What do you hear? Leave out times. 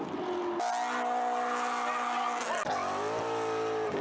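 A quick-cut montage of car engines and exhausts: revs rising and falling and cars accelerating and passing, joined by abrupt cuts.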